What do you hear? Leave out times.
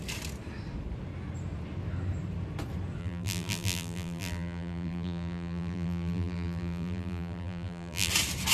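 Small chili seeds sprinkled by hand, rattling and pattering against a plastic seed tray and potting mix in about five short bursts.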